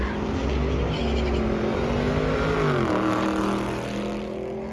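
A car engine running loud, its pitch creeping up and then dropping about three seconds in as the sound fades.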